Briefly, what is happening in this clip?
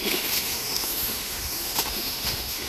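Small RC truck driving through grass: a steady, noisy hiss of its motor and wheels working through the grass.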